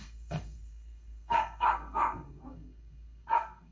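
A dog barking: a quick run of three or four sharp barks about one and a half seconds in, then two more near the end.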